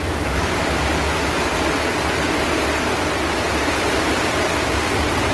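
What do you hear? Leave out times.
Steady hiss of heavy rain, with a low hum underneath.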